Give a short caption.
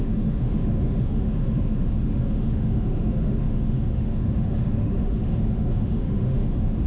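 Steady engine and tyre noise of a vehicle driving along a highway.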